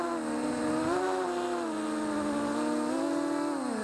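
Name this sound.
drone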